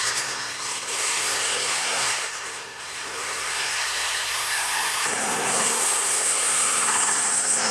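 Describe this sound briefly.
Snowmobile engine running loud, its pitch swinging up and down several times as the throttle is worked.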